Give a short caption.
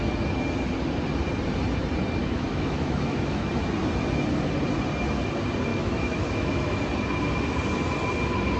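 Electric passenger train running: a loud, steady rumble with a high whine over it, and lower tones that slowly rise and fall in pitch as the train's speed changes.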